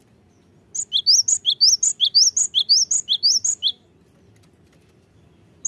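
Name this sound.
tit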